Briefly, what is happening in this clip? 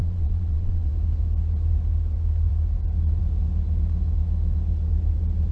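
EMD GP40 diesel locomotive idling: a steady low rumble.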